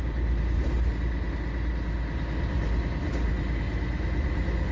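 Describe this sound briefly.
Scania L113CRL bus under way, heard from inside the passenger cabin.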